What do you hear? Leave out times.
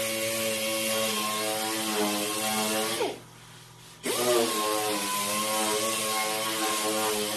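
Pneumatic orbital sander whining as it sands body filler with 60-grit paper. Its pitch wavers as it is pressed into the work.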